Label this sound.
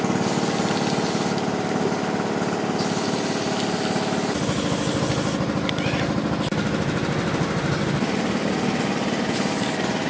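spray can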